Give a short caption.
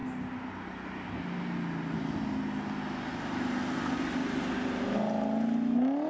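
BMW E39 M5 V8 with its muffler deleted, revving and accelerating hard several times.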